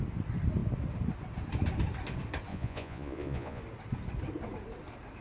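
A flock of pigeons at a feeder, cooing, with wings flapping in loud, irregular flurries during the first half. A few sharp taps come about one and a half to two and a half seconds in.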